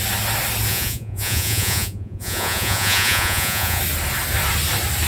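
Aerosol olive oil sheen spray hissing from the can in three bursts, with short breaks about a half and one and a half seconds in; the last burst is the longest.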